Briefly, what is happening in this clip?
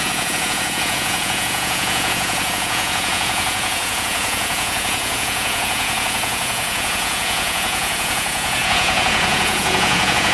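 Band sawmill running steadily while its blade rips a teak beam lengthwise. A high-pitched cutting hiss grows louder at times over the steady machine noise as the beam is fed through.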